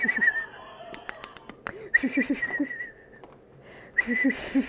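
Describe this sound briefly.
A person imitating a dolphin: whistles held near one high pitch with short squeaky chirps and clicks, in about six bursts with short gaps between them.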